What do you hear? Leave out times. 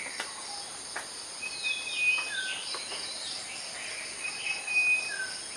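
Woodland ambience: a steady high-pitched insect drone with frequent short chirps and falling calls of small birds throughout.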